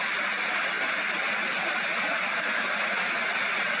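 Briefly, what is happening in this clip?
Beach ambience.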